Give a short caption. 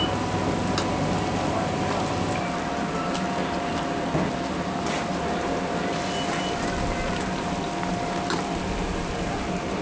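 Youtiao (Chinese fried dough sticks) sizzling steadily in a deep pan of hot oil, with a few sharp clicks of metal tongs against the steel pan as they are turned. A faint steady hum runs underneath.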